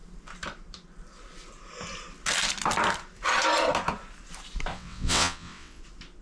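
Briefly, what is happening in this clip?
A pie server scraping and crunching through a baked cheese-and-egg pie, with the baking paper lining the tin crinkling.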